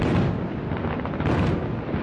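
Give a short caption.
Large fireworks display: a dense, continuous rumble of explosions.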